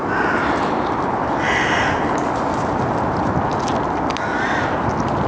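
Eurasian red squirrel cracking pine nut shells on an open hand, a few sharp cracks, the loudest about four seconds in, while a crow caws several short times in the distance.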